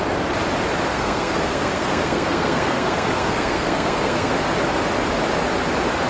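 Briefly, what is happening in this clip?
Steady rush of river water running over rocks and rapids, a constant hiss of moving water.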